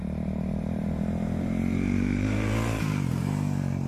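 A 2016 KTM 690 Enduro R's single-cylinder engine, heard up close, pulling away with its pitch climbing steadily for about two and a half seconds, then dropping sharply and settling to a steady run.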